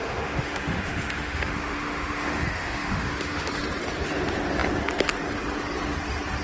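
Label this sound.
outdoor ambience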